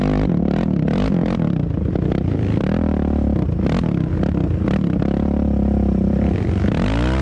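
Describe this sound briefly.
Yamaha Raptor 700R sport quad's single-cylinder engine revving up and down again and again while ridden over a rough dirt trail, with clatter and scraping from the bumps throughout.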